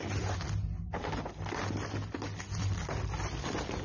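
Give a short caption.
Plastic wrapping crinkling and crackling as hands handle a wrapped product box.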